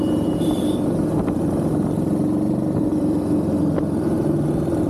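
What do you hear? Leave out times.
Royal Enfield Himalayan 450's single-cylinder engine running steadily under way, holding an even pitch with no big revs or gear changes.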